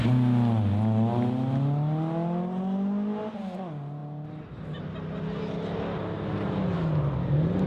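A Volvo 240 rally car's engine revs hard, its pitch climbing steadily as it accelerates away, then drops off about three seconds in and fades. The engine of the next rally car then grows louder as it approaches, with a brief dip in pitch shortly before the end.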